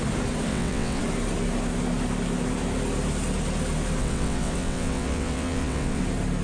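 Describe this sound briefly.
Vehicle engine running steadily while the vehicle drives slowly through floodwater on a dirt track, heard from inside the cab.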